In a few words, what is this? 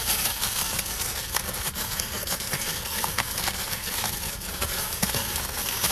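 plastic packaging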